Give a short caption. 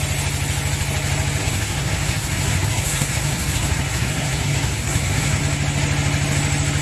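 Sawmill band saw running steadily, its blade cutting lengthwise through a long log, over a steady low hum from the saw's drive.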